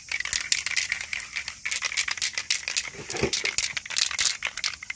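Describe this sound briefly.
Aerosol spray-paint can hissing steadily as touch-up paint is sprayed onto a car body panel.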